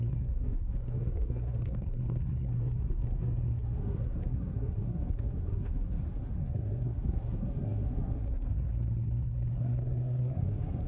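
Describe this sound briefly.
A car engine running steadily, with tyre and road noise, heard from inside the cabin on a winding road.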